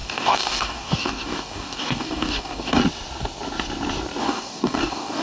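Camera handling noise: irregular knocks, clicks and rubbing scrapes as the camera is moved about and fixed in place.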